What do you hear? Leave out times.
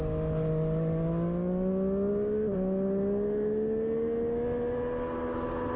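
Triumph Street Triple RS's three-cylinder engine pulling hard.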